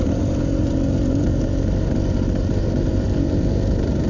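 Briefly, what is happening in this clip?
Dirt bike engine running while riding a trail, the revs repeatedly rising and falling with the throttle.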